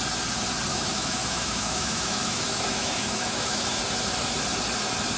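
Kitchen faucet running a steady stream of cold water, which splashes over a hand held under it.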